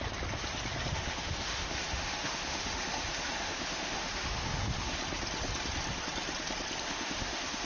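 Steady outdoor noise with low gusts of wind on the microphone, the strongest about five seconds in.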